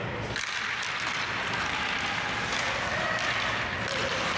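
Ice hockey rink noise: a steady wash of skates scraping the ice and arena hum, broken by a few sharp clacks of sticks and puck, the loudest about half a second in.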